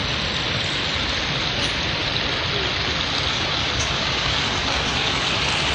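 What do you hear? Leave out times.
Rushing water: a small waterfall running steadily into its pool.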